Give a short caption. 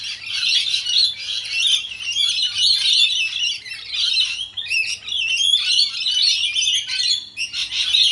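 A large flock of rainbow lorikeets calling without pause, a dense chatter of short, high calls.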